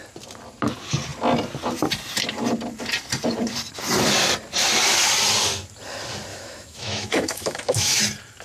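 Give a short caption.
Dry rodent-nest debris (sticks and straw) being scraped and pulled out of a truck's air intake by a gloved hand.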